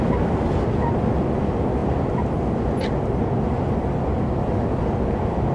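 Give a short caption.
Steady cab noise of a Mercedes-Benz truck cruising on the motorway: engine drone and tyre noise on a wet road, unchanging throughout.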